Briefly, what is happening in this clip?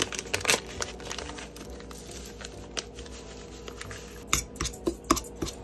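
Paper pouch of dry breading mix crinkling as it is shaken out into a metal bowl.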